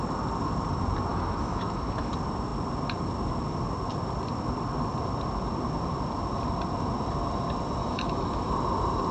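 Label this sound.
fox eating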